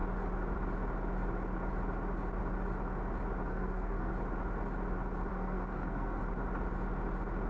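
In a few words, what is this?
truck engine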